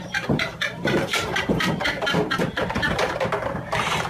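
Quick, irregular thumps and taps, a few each second, of feet going down carpeted stairs.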